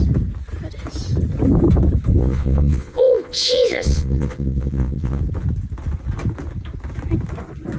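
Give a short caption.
Close thunder with rain falling.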